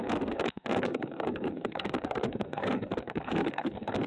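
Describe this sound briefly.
Heavy rain striking a Ring doorbell camera and the surfaces right around it, heard through the doorbell's microphone as a loud, dense, rapid clatter of drops.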